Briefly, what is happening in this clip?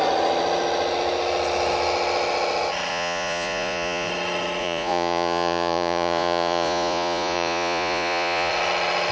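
Small electric motors and gear drives of radio-controlled model vehicles running with a steady whine.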